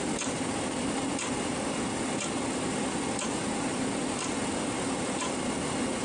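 A clock ticking faintly, once a second, against near silence.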